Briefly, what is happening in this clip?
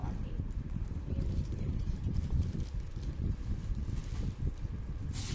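Plastic garment packaging crinkling and clothes rustling as they are handled, over steady low handling rumble on the microphone.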